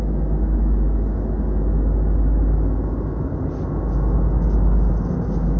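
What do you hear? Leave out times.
A loud, steady low drone: a deep rumble under a stack of even overtones that holds without a break.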